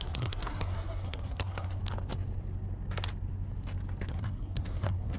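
Footsteps crunching on gravel with scattered sharp clicks and clinks of trailer hitch hardware and safety chains, over a steady low hum.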